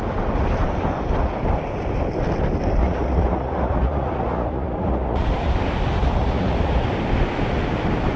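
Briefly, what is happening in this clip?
Steady, loud rushing of wind buffeting the microphone.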